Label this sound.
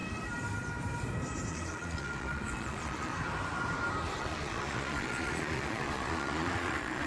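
siren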